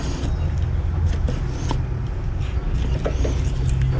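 Steady low background hum with a few faint, light clicks scattered through it.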